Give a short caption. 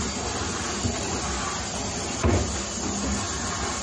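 Handheld shower head spraying water onto a potted spider plant in a bathtub.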